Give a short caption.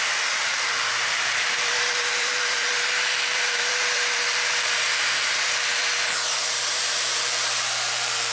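Electric angle grinder running steadily with a 3000-grit dry resin diamond polishing pad rubbing on a marble floor: a constant motor whine over the hiss of the pad on the stone.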